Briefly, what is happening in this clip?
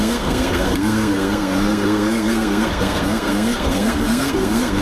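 Husqvarna TE250i two-stroke enduro motorcycle engine running under changing throttle while being ridden, its pitch rising and falling.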